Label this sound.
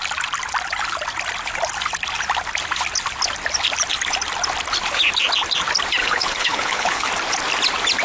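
dipper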